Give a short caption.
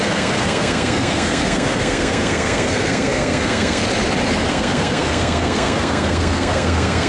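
Steady rushing of a flowing river.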